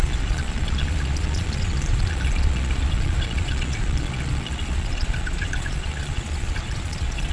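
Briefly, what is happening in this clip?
Shallow stream flowing over rocks.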